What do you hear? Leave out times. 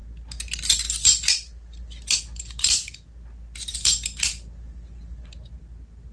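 Full-titanium Reate Exo gravity knife being worked open and closed over and over: sharp metallic clacks as the blade slides out and locks and is pushed back shut, about a dozen in all.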